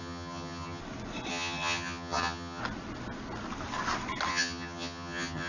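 Nylon paracord rubbing and sliding against itself as it is pulled through and tightened into knots, with a few short clicks and scrapes of handling.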